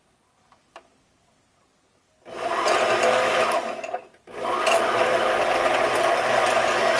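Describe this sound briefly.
Janome 11706 sewing machine's motor whirring as it spins the bobbin winder, with the hand wheel disengaged so only the bobbin turns. It starts and stops with the foot pedal.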